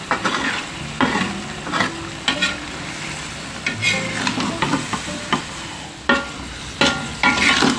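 Metal spatula stirring long beans in coconut-milk sauce in a metal wok: irregular scrapes and knocks against the pan, busiest near the end, over a soft sizzle from the simmering sauce.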